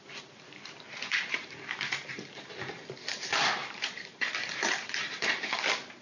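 Foil wrapper of a Pokémon trading card booster pack crinkling in the hands as it is torn open, a run of short crackles with one loud sharp crackle a little under three and a half seconds in.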